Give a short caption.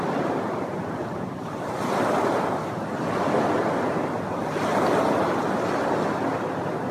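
Small Lake Michigan waves breaking and washing up a sandy beach.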